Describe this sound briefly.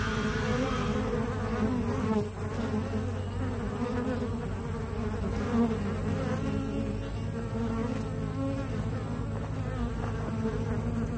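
Honey bees buzzing close by at a hive entrance, the hum wavering and swelling as individual bees fly near and away, with two brief taps.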